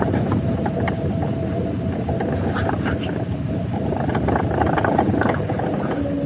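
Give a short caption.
Electric bike riding over a rutted dirt forest track: steady tyre and frame rumble with sharp jolts over bumps, and a pitched motor hum that comes and goes.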